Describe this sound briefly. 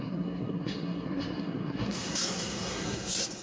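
Wooden straightedge scraping over wet cement plaster on an aerated-concrete block wall, with a steady machine hum underneath and a few sharp knocks.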